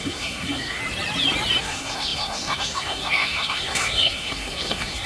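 Many small birds chirping and twittering together, short quick calls overlapping one another; the sound cuts off abruptly at the very end.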